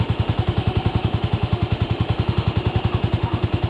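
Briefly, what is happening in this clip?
Ural sidecar motorcycle's flat-twin engine running, heard from the sidecar.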